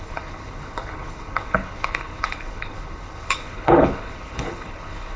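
A metal spoon clinking against a glass bowl and a stainless steel mixing bowl as tapioca starch is spooned onto mashed sweet potato: a run of sharp light clinks, with one louder knock about four seconds in. Near the end the spoon scrapes in the steel bowl as the starch is stirred in.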